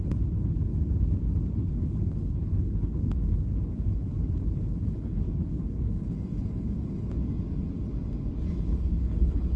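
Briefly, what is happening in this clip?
Steady low rumble of a Boeing 737-800's cabin on final approach, with a few faint ticks.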